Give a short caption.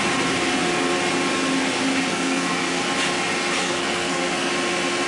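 Mori Seiki NVX5100 CNC vertical machining center powered up and running idle, giving a steady whirring hum with a few held tones from its motors and pumps.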